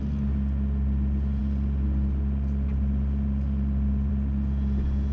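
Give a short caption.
Excavator's diesel engine running steadily, heard from inside the cab.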